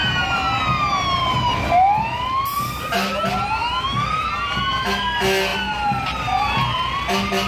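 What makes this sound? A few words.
siren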